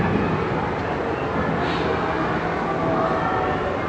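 Steady low background rumble with no speech, and one faint tick about two seconds in.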